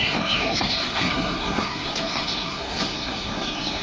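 Hand rubbing spice paste into a raw chicken piece in a plastic bowl: faint, scattered squishing and scraping.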